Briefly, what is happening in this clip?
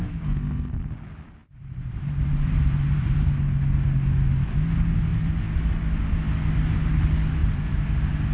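1992 Yamaha Vmax 1200's V4 engine through Delkevic slip-on exhausts, running under way on the road.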